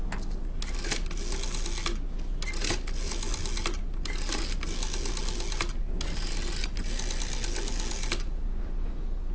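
Black rotary desk telephone being dialled: four times the dial spins back with a quick run of clicks, each lasting one to two seconds, with short pauses between digits.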